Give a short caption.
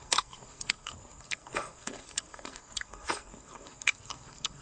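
Close-up biting and chewing of roasted palm weevil grubs eaten off a bamboo skewer: many irregular mouth clicks and crunches.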